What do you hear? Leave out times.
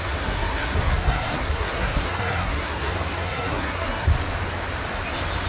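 Steady rush of a stream's flowing water with a low wind rumble on the microphone.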